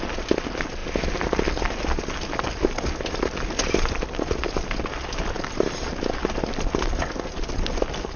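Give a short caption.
Mountain bike rolling fast down a rocky dirt trail: tyres crunching over loose stones and the bike rattling and clattering, with a steady low rumble of wind on the microphone.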